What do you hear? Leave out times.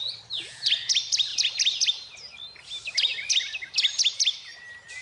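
Songbird singing long, fast trills of rapidly repeated high notes, phrase after phrase with short breaks, with a few warbled notes mixed in.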